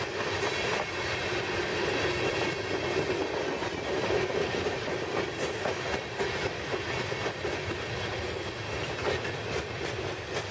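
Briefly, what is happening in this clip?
Open-top sulfur hopper cars of a freight train rolling steadily past: a continuous rumble of steel wheels on rail with scattered clicks as the wheelsets cross the rail joints.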